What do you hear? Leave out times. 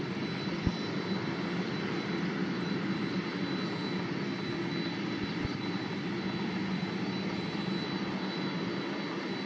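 Boeing 767-300ER's twin General Electric CF6-80C2 turbofans at low taxi power: a steady jet whine with a thin high tone over a low hum.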